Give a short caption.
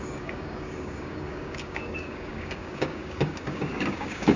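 Steady street noise of running vehicle engines and traffic on a wet road.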